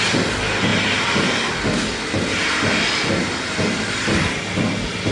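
Milking-parlour milking machines running: a steady hiss of vacuum and air that swells and fades, over a quick, regular low pulsing of the pulsators.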